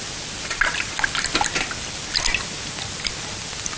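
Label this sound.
pouring water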